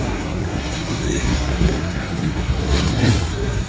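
Tram running along its rails, heard from on board: a steady low rumble, with a couple of faint, brief high squeals.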